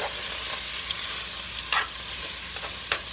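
Onions, green pepper, tomato paste and spices sizzling as they fry in a pot, with steady frying hiss. A few short clicks of the spoon against the pot come as they are stirred.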